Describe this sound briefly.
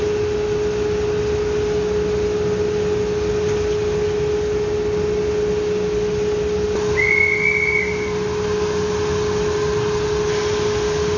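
Narrow-gauge steam locomotive hissing steam.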